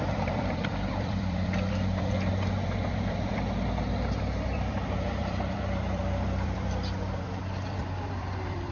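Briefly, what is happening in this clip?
Heavy construction machine's diesel engine running steadily.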